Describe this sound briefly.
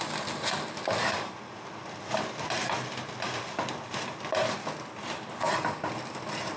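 Wooden spatula stirring and scraping bread cubes and spice masala around a non-stick frying pan.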